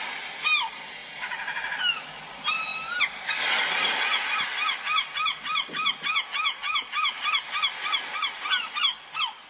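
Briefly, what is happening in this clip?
Field recording of the sea: waves washing in, three swells of surf.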